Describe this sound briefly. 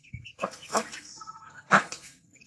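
A group of domestic ducks with ducklings calling: a steady run of short quacks and higher peeping notes.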